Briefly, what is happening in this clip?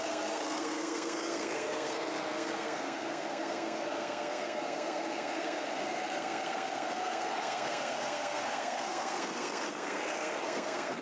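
Vintage farm tractor engines running as the tractors drive past one after another.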